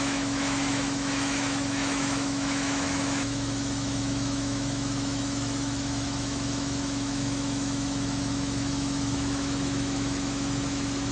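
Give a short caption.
Water hissing from a hose wand sprayed onto a rug, over a steady motor hum.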